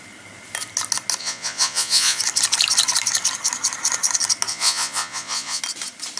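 A spoon stirring an olive-oil and soy-sauce dressing briskly in a small glass bowl, clicking and scraping against the glass several times a second. The stirring starts about half a second in and stops just before the end.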